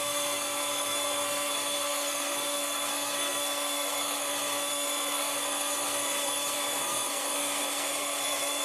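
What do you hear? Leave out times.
Vacuum-cleaner-type universal motor blower on a wood gasifier's flare pipe running steadily: a loud, even whine with several steady tones over a hiss.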